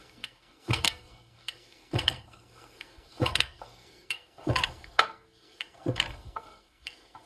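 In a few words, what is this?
fly press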